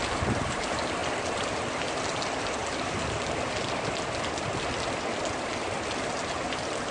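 Heavy rain pouring onto asphalt and puddles: a steady, dense hiss with the fine patter of countless drops.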